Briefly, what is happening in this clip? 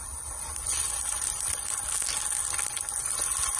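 Sliced onions frying in hot oil in a wok, a soft sizzle that builds.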